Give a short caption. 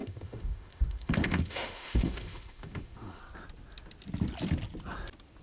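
Landing net's metal frame and handle knocking and clinking against the side of an aluminum boat while a netted muskie is unhooked.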